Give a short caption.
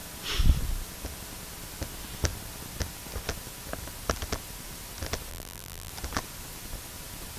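Steady hiss of a recording microphone.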